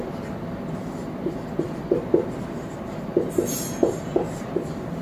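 Marker pen writing on a whiteboard: a quiet run of short, irregular squeaks and strokes from the tip on the board.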